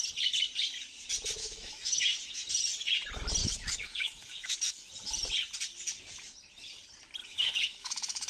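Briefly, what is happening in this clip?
A caged flock of budgerigars chirping and chattering continuously, many birds at once, with a few low thuds from movement in the cage.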